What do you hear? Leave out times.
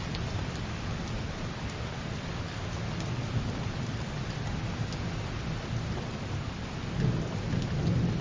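Light rain falling softly against a window as a steady hiss of drops.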